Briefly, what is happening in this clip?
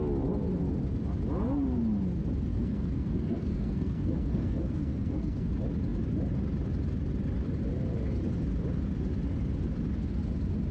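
Several sport motorcycles idling together at a stop.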